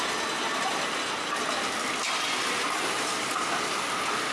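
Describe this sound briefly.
Geneva TPG low-floor trams rolling along street track, wheels clattering over rail joints and switch points in bursts of clicks.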